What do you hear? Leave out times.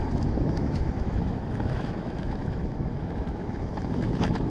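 Skateboard wheels rolling over an asphalt path: a steady, loud rumble.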